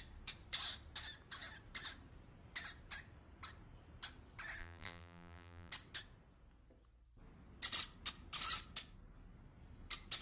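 Guinea pig crunching shredded carrot: a quick, irregular run of crisp bites and chews, with a pause of about a second just past halfway.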